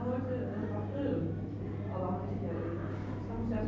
gelsenkirchen-horst, markenstrasse - gelsenkirchen-horst, horster café